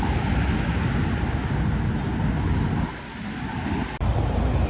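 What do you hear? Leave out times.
City street traffic: cars driving past in a steady wash of road noise.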